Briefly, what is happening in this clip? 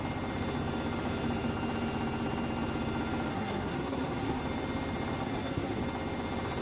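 Luxor WM 1042 front-loading washing machine in its spin cycle, running steadily at speed with an even hum of several steady tones. It is spinning an unbalanced load on its 1000 rpm spin.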